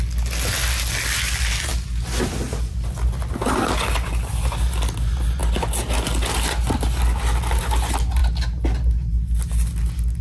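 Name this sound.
plastic wrap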